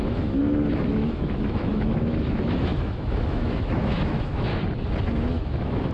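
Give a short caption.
GasGas two-stroke dirt bike engine under way, its pitch climbing as the throttle is opened and falling back, over and over.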